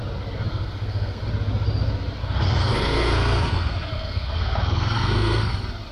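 Motor scooter engine running and revving up as it pulls away, with a louder surge about two and a half seconds in and another near the end.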